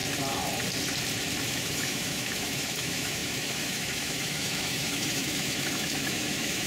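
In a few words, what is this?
rain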